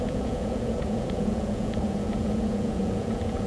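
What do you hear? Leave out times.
Steady road and engine rumble of a moving car, heard from inside the cabin, with a few light clicks and rattles.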